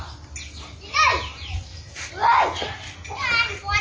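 Children's voices: three short, high calls or shouts, about a second in, halfway through, and near the end, over a steady low rumble.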